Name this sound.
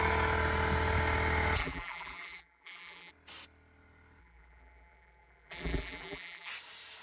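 air blow gun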